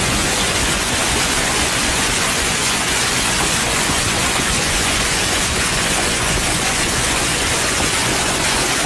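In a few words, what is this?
rain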